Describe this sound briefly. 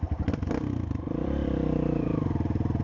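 Honda CRF230F dirt bike's single-cylinder four-stroke engine running on the move, the throttle opening and closing.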